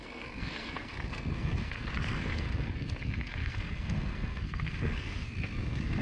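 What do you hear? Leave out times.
Mountain bike descending a dry dirt singletrack, heard through a helmet-mounted camera: wind buffeting the microphone as a heavy rumble, with tyre noise on dirt and short knocks and rattles from the bike over rough ground.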